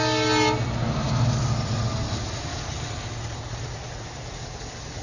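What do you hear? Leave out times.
WDP4D diesel locomotive, with its EMD 16-cylinder two-stroke engine, humming low and steady as it approaches.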